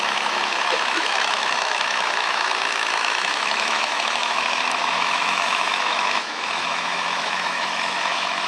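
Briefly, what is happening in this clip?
International Farmall 560 tractor's six-cylinder engine running hard at full throttle while pulling the sled.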